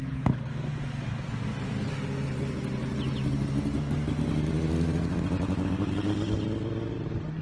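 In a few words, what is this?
motorcycle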